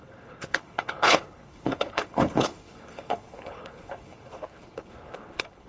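Handling noise from thin coaxial cable being moved by hand: a quick run of clicks and rustles from about one to three and a half seconds in, then scattered faint ticks and one sharp click near the end.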